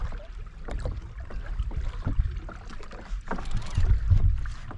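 Sea water slapping against a fishing kayak's hull, with scattered sharp clicks and knocks and a louder low rumble about four seconds in.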